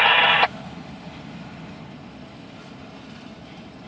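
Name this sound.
freight train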